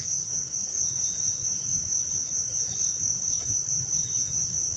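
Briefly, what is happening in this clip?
Crickets trilling in a steady, continuous high-pitched chorus.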